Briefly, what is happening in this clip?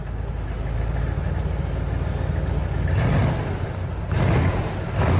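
1957 Cadillac Eldorado Biarritz's 365 cubic-inch V8 revved in a series of short throttle blips with idling between them, heard at the exhaust.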